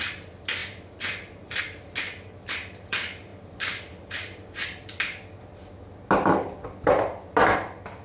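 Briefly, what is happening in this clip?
Spices being added by hand to a bowl of köfte mince: rustling and a few knocks of a jar being poured.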